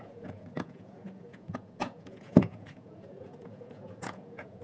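Scattered light clicks and taps of a plastic Bluetooth speaker housing and its parts being handled and fitted by hand, the sharpest knock about two and a half seconds in.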